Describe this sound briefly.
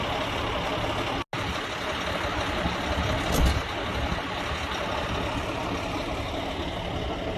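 Scania fire truck diesel engine idling steadily, with a couple of short knocks.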